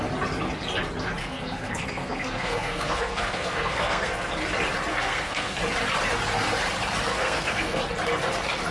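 Water pouring into a bathtub from its automatic fill system, a steady splashing rush that cuts off abruptly near the end.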